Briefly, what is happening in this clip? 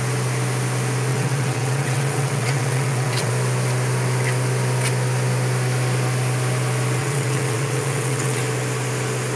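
Belt filter press running.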